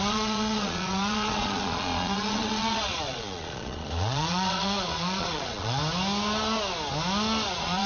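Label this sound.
chainsaw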